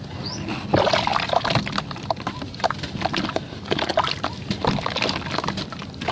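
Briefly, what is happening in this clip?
A soaked cylinder of red dirt squeezed and broken up by hands in a basin of muddy water.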